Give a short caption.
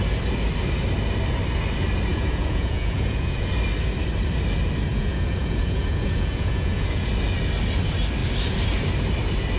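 Wagons of a very long Mauritanian iron ore freight train rolling past close by. It makes a loud, steady rumble of steel wheels on rail, broken by a few louder clanks.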